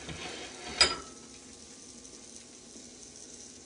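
A plate set down on the kitchen counter with a sharp clink about half a second in, over a faint steady sizzle from the pan of ramen noodles and vegetables on the stove.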